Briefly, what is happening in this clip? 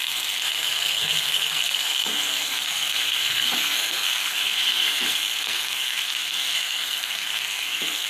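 Wet, freshly washed raw chicken pieces hitting hot oil with onions and green chillies in a pan: a loud sizzle that starts suddenly and slowly dies down, with occasional light knocks of a wooden spatula stirring.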